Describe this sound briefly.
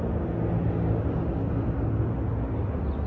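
Steady low rumble of distant engine noise, swelling and easing in loudness.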